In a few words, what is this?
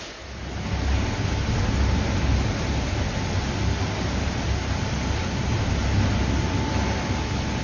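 truck engine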